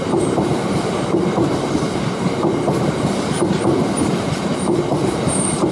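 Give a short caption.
Freight train of biomass hopper wagons rolling steadily past, wheels clattering over the rail joints in an even rhythm over a continuous rumble.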